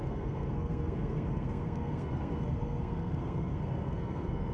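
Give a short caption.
Steady cabin noise of a Boeing 737-800 in flight, heard from a window seat beside the wing: the CFM56 jet engines and rushing air, with a faint steady hum running through it.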